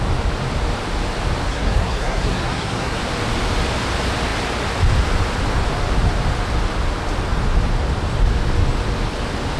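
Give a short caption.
Gusty wind buffeting the microphone.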